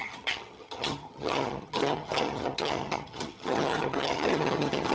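Irregular knocks and clunks, then steady scraping from about three and a half seconds in, as the window glass and regulator are worked loose inside the steel door of a 1976 Chevy K10 pickup.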